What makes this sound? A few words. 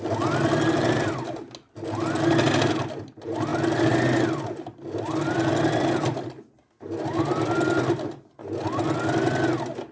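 sewing machine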